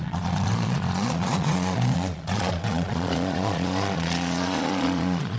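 Mega truck engine revving hard in repeated bursts, its pitch rising and falling several times. About halfway through the revs climb and are held high for a couple of seconds before dropping back near the end.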